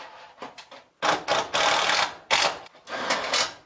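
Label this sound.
cordless drill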